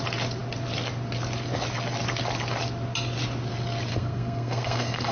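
Wire whisk stirring dry flour, baking powder and salt in a metal bowl, its tines scraping and clinking against the bowl, with one sharper clink about two and a half seconds in.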